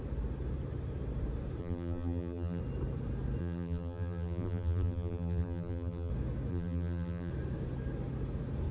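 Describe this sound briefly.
Steady low rumble of city street traffic, with a constant low engine-like hum underneath.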